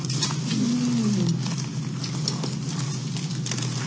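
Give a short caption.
Eating sounds of a meal taken by hand: food handled and chewed.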